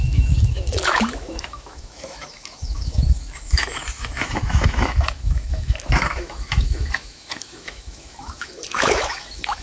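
Shallow water sloshing and splashing around wading boots in short, scattered splashes, as a broom handle is jammed down into a beaver-clogged corrugated culvert pipe.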